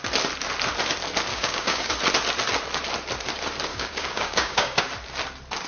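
Zip-top plastic bag being shaken with chicken wings and seasoned flour inside to coat them: a fast, continuous crinkling and rustling of the plastic that dies down near the end.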